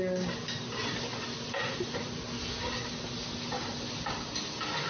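Turkey sizzling in a skillet on the stovetop while it is stirred, with a steady frying hiss and a few sharp knocks and scrapes of the utensil against the pan, the loudest about two seconds in.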